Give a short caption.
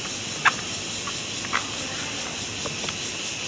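A steady, high-pitched insect chorus with a fast pulsing beat, with a few short, sharp chirps scattered through it.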